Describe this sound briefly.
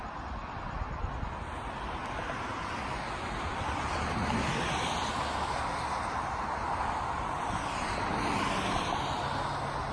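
Busy freeway traffic: a steady noise of tyres and engines.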